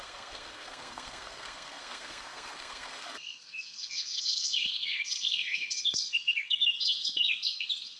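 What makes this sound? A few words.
bird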